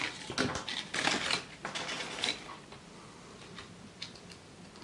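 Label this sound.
paper and plastic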